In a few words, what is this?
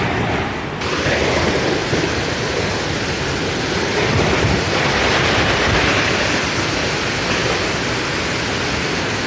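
waterfall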